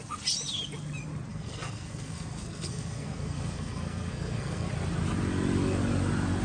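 A motor vehicle's engine approaching, a low steady hum that grows louder through the second half. Two short, sharp, high squeaks about a second apart near the start.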